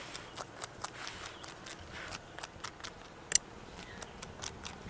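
Irregular small crisp clicks and crackles as fingers pick at a wax honeycomb, with one sharper click about three and a half seconds in.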